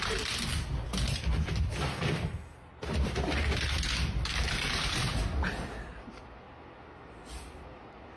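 A small dog's claws scrabbling while a rug scrapes and rustles over a hardwood floor, making a rapid clattering noise with dull thumps. It comes in two spells with a brief break about two and a half seconds in and dies down about five and a half seconds in.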